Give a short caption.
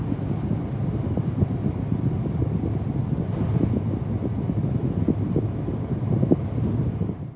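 Steady road and engine rumble inside a car's cabin at highway speed.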